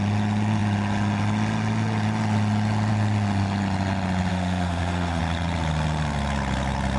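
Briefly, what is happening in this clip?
Antique farm tractor engine running hard under load while pulling a weight-transfer sled.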